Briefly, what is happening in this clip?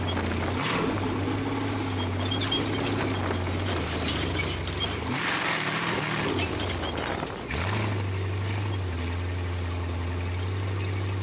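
Rock racing buggy's engine running, heard from inside its open cockpit while driving over rough desert terrain, with the chassis rattling and knocking.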